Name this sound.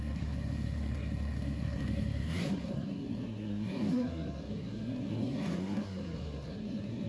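car engine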